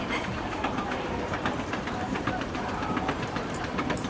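Hitachi up escalator running, a steady mechanical rumble with rapid light clicking and clattering from the moving steps, heard while riding it to the top landing.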